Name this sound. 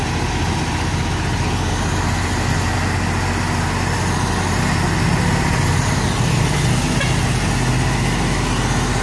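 truck engine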